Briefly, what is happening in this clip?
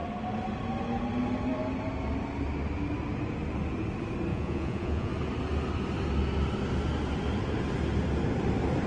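Seoul Metro Line 3 electric train pulling out of an underground station. Its traction motors whine in several rising tones as it picks up speed, over a steady rumble of wheels on rail.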